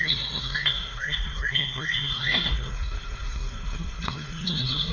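A songbird singing a run of rising whistled notes, about six in the first three seconds, with a short trill near the end, over the steady high drone of insects.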